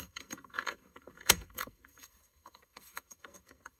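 Hard plastic center console trim panel of a 2006 Honda Civic Si being handled and worked loose by hand: scattered clicks and rubbing of plastic, with one sharp knock about one and a half seconds in.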